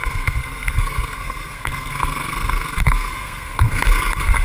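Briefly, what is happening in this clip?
Dirt bike engine running as the bike rides a bumpy woodland trail, heard through a helmet-mounted camera, with many sharp knocks and low thumps from the ride over the ground.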